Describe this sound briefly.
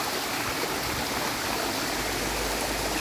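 Mountain stream rushing over the lip of a waterfall and splashing down between boulders, heard close up as a steady, unbroken wash of water.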